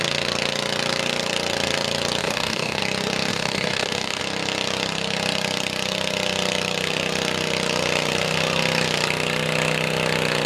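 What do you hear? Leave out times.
Cub Cadet garden tractor engine running hard under load as it pulls a weight-transfer sled, with the front wheels lifting. The sound is a steady, rough engine note with only slight wavers in pitch.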